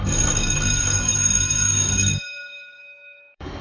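Electric school bell ringing, starting sharply just after the start and ringing for about two seconds before dying away: the bell that ends the test.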